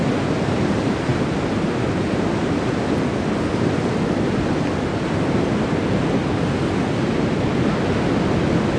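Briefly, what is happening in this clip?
Ocean surf: a steady, even wash of breaking waves with no single wave standing out.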